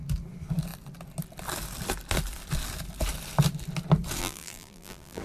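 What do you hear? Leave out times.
Plastic shrink wrap being slit with a box cutter and torn off a trading card box, crinkling and crackling, with several sharp clicks as the wrap and cardboard box are handled.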